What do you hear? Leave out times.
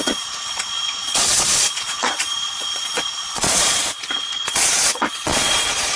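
Welder laying short tack welds on a steel trailing arm.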